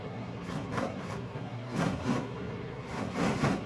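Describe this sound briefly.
Industrial sewing machines stitching leather upholstery, running in short bursts of rapid stitching with brief pauses between.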